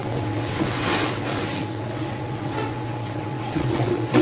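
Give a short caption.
A cardboard shipping box is handled and opened.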